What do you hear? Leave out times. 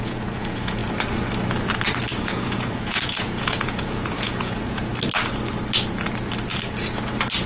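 A white-bellied caique chewing and shredding a piece of yucca wood with its beak: irregular sharp cracks and crunches of splintering wood, some in quick clusters, over a faint steady low hum.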